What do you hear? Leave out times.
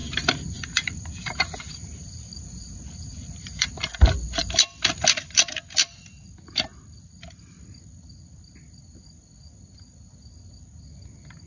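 Caulking gun clicking in short runs as its trigger is squeezed to push sealant around the bolts of a bulkhead fitting, three bursts of several clicks each, over a steady high-pitched drone of insects.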